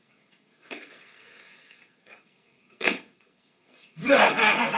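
A child's plastic wheeled toy being handled on a carpet: rustling, a click and a sharp knock. Near the end a loud pitched sound starts, wavering up and down about three times a second.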